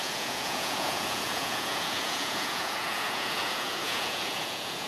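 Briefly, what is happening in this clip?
Stormy sea surf: waves breaking and washing up the beach in a continuous rush that swells and eases.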